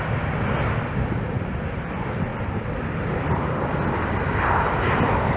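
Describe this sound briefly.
Jet engines of a Boeing 777-300ER, its GE90 turbofans, running as the airliner rolls slowly along the runway.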